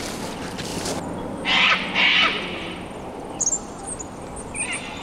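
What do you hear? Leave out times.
Birds calling in an open rural soundscape.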